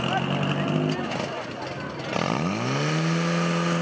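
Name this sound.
fire pump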